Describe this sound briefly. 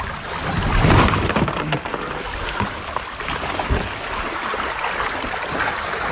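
Shore water sloshing and wind buffeting the microphone while a fishing kayak is wrestled out of the water. A few loud knocks and thumps come through.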